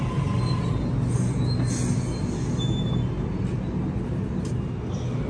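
Sydney Trains double-deck electric passenger train standing at the platform, a steady low electrical hum coming from its equipment. A few brief high squeaks and hisses sound over the hum.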